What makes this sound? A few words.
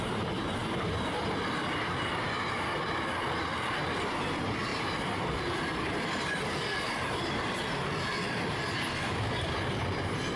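freight train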